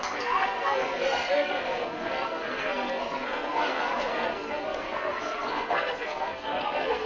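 Many overlapping voices calling out and chattering at a local Australian rules football game, with no single clear speaker.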